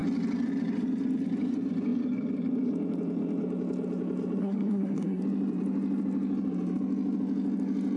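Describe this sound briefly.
Large-scale radio-controlled model Sherman tank driving, with a steady engine-like drone that shifts pitch a few times as it manoeuvres.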